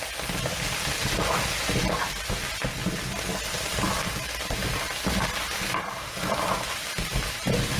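Chopped vegetables sizzling as they sauté in oil in a non-stick frying pan, stirred with a plastic spatula. The spatula scrapes and knocks against the pan now and then.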